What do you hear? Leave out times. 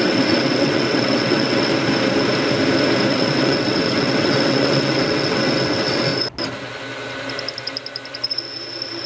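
Metal lathe running and turning a metal workpiece: a steady motor whine over the running and cutting noise.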